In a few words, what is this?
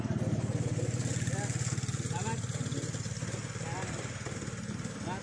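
motorcycle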